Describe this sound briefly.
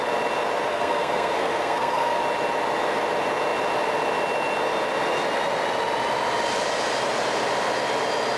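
Class 57 diesel locomotive's turbocharged EMD engine running hard under power as it hauls a train away, loud and steady.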